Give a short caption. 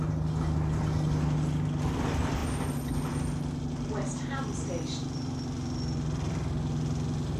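An Alexander Dennis Enviro200 single-deck bus's turbocharger screaming as the bus accelerates, heard from inside the cabin.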